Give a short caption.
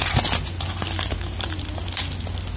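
Cellophane shrink wrap being peeled off a CD case by hand, crinkling and crackling in irregular bursts.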